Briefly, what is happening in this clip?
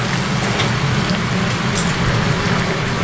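Battered chicken deep-frying in a large round fryer of hot oil: a steady sizzling crackle over a low hum, with a few sharp clinks of metal tongs.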